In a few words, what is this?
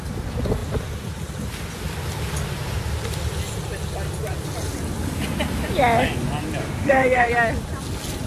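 boat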